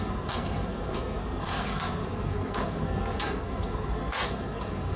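Irregular light metallic clicks and taps from small engine hardware being handled, about eight in all, with one sharper knock a little over four seconds in.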